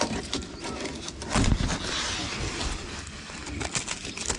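Clicks and knocks of a metal soft-top latch being hooked and fastened on the door rail, the loudest about one and a half seconds in, with rustling of the canvas top between them.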